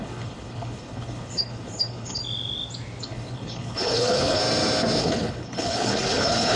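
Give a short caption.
Power drill boring a small hole with a drill bit. First come a few short trigger pulls, the motor spinning up and winding down.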